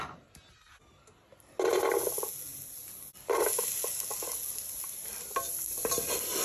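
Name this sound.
shells in pot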